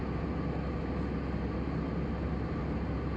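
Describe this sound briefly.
Steady cabin noise of an Airbus A319: a loud, even engine rumble with a constant hum.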